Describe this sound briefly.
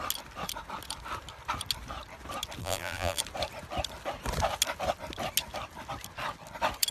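Running footfalls of a person and an English bulldog on a dirt trail.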